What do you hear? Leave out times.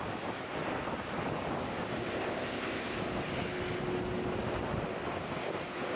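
Steady jet engine roar from a Boeing 777 slowing on its landing rollout just after touchdown, mixed with wind buffeting the microphone. A faint steady tone comes and goes underneath.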